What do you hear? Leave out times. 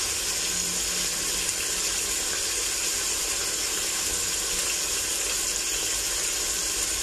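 Minced meat and potatoes sizzling steadily as they are fried in an open pressure cooker at the bhunai (dry-frying) stage.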